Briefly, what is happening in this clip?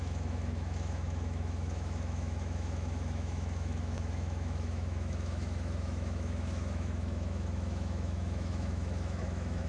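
A heavy truck's diesel engine idling steadily.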